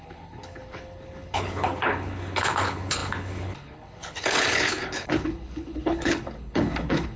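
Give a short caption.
Dishes and utensils clinking and knocking as kitchenware is handled and set down: a string of separate light clinks and knocks, some louder than others.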